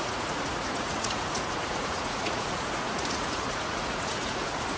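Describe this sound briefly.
Steady rain falling: a dense, even hiss with scattered sharper ticks of single drops.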